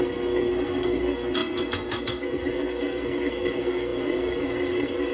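Electric stand mixer running steadily, its motor humming as the wire whisk beats cake batter with flour being added. A quick run of about five sharp clicks comes roughly one and a half seconds in.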